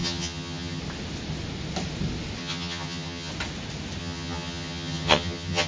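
Steady rain falling, with scattered sharp taps of drops landing close by and two louder taps near the end.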